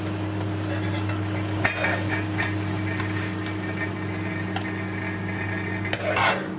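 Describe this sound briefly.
A metal spoon and a utensil scraping and knocking against a nonstick wok while mushrooms, onion and cherry tomatoes in a little liquid are stirred and scooped out.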